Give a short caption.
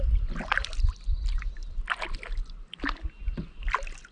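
Kayak paddle strokes.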